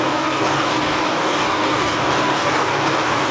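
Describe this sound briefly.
County 1124 Highland Bear four-wheel-drive tractor's diesel engine running steadily as the tractor works.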